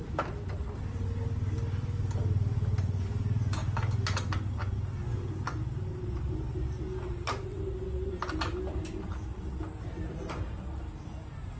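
Scattered metallic clicks and taps from hands working the blade guard and arbor of a miter saw while a cut-off wheel is being fitted, over a steady low hum.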